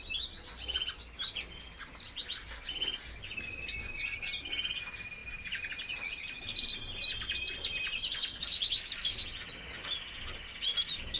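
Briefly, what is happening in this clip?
Caged red-factor canaries singing.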